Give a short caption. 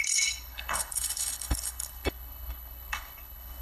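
Coins dropped one at a time through the slot of a painted owl piggy bank, each landing inside with a bright metallic clink.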